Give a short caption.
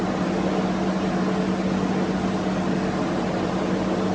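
A steady low hum with a faint hiss behind it, unchanging throughout: room tone.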